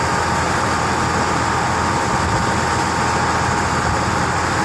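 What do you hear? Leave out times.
Dump truck engine running steadily as its hydraulic hoist tips the loaded bed to dump soil.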